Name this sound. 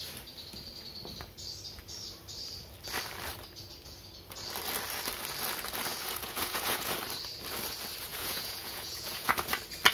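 plastic bag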